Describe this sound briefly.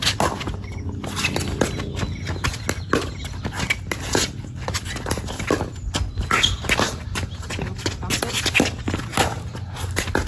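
Pickleball paddles striking a plastic ball back and forth in a long rally.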